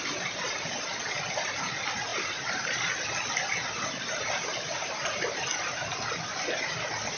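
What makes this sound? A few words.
waterfall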